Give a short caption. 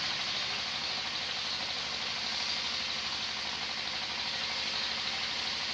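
Large vertical band saw running and ripping lengthwise through a thick wooden slab: a steady, loud cutting noise over the constant low hum of the saw's motor.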